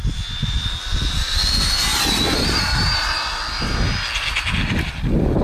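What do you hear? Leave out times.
Arrma Infraction V2 6S brushless RC car on a full-speed pass.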